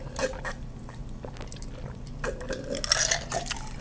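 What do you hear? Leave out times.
People gulping ginger ale from glasses, with faint swallowing and mouth sounds.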